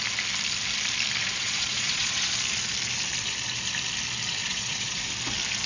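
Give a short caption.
Sausage patties sizzling in hot oil in a frying pan.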